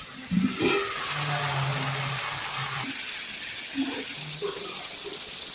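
Shrimp in tomato sauce sizzling and simmering in a clay tajine as its conical lid is lifted off. A brief knock just before half a second in, then a steady sizzle that is loudest for the next two seconds and eases off.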